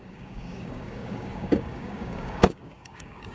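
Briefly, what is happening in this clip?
A car door being unlatched and opened.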